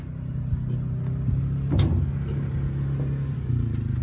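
A steady low mechanical hum, like a motor or engine running, with one sharp click about halfway through.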